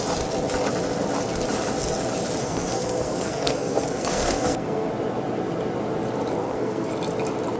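Chicken skewers sizzling and crackling over the open flame of a tabletop grill; the sizzle cuts off suddenly about four and a half seconds in. Near the end, tequila is poured from the bottle into a glass of ice.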